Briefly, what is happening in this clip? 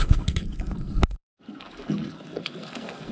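Water trickling and lapping with small scattered clicks and knocks of handling.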